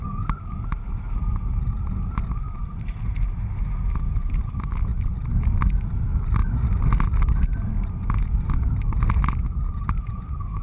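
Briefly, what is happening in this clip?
Wind rushing over a GoPro camera on a flying kite's strut: a steady low rumble, with a wavering thin whistle that comes and goes and scattered sharp clicks.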